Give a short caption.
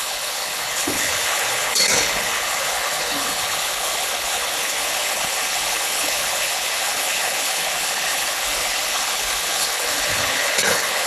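Murukku dough deep-frying in hot oil in a wok: a steady sizzle.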